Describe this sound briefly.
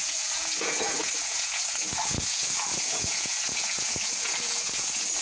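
Sliced onions frying in hot oil in a steel kadhai, with a steady high sizzle. A spatula scrapes and knocks against the pan now and then as they are stirred.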